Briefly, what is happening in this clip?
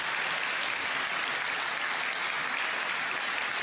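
A large concert audience applauding.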